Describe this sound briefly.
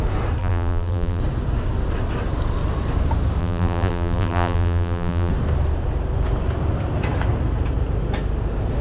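Street traffic noise led by the engine of a city bus running alongside, with a steady low rumble of wind and road noise on the bicycle-mounted camera and scattered clicks and knocks from the bike rolling over the road.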